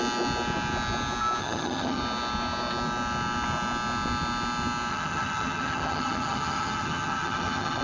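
Electric boat-lift motor and gear drive running steadily under power, winding the lift cables, with a steady whining hum of several tones.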